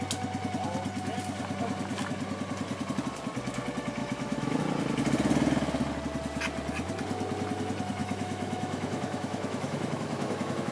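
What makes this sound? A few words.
motorcycle engine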